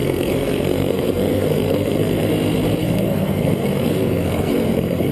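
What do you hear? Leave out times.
Racing go-kart engine heard onboard during a dirt-track heat race, running hard at high revs, its pitch rising and falling gently as the throttle changes.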